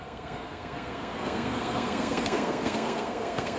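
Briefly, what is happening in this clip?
Toei 5300-series electric trains passing close by, wheels running on the rails, in three separately cut passes. During the third pass steady whining tones are heard before the rolling noise swells again.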